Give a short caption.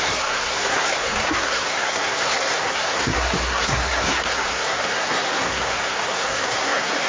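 Small forest stream running steadily over stones.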